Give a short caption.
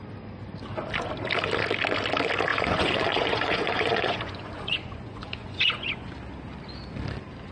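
Pet budgerigars bathing.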